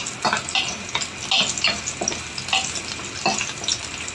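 Garlic cloves and ginger sizzling in hot oil in a non-stick wok while a wooden spatula stirs them, scraping and knocking against the pan about eight times at an uneven pace; the loudest knock comes about one and a half seconds in.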